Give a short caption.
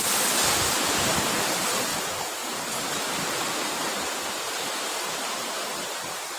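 Sea surf washing and breaking on the shore, with wind buffeting the microphone.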